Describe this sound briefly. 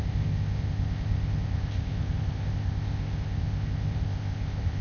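A large diesel engine running steadily at idle, a deep, even hum.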